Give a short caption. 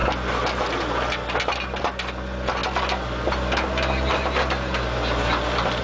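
Diesel engine of a Bobcat mini excavator running steadily under hydraulic load, with repeated sharp cracking and knocking of concrete sidewalk slabs as the bucket breaks and lifts them.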